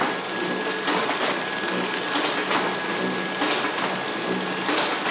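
Pillow packaging machine running while it wraps rolls of adhesive tape in plastic film: a steady mechanical clatter with a faint high whine, and sharp clacks in pairs about every second and a quarter as the machine cycles.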